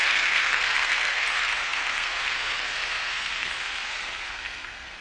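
A large congregation applauding, a dense steady clapping that dies away over the last couple of seconds.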